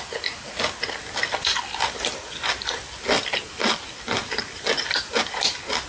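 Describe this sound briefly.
A person chewing crunchy kimchi.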